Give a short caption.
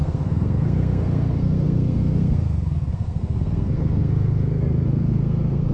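Honda scooter's engine running steadily while riding along the road.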